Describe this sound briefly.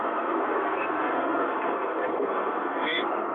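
Background noise coming through an unmuted Zoom participant's microphone, thin and narrow like a phone line, steady with scattered clicks and ticks.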